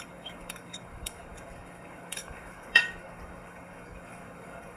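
A spoon scraping and tapping against a serving dish while mayonnaise dressing is mixed into shredded cabbage and carrots. There are a few light taps and one sharp, ringing clink about three seconds in.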